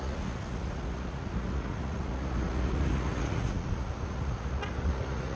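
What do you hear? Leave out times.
Steady wind rush on a helmet-mounted action camera's microphone while cycling, over city road traffic.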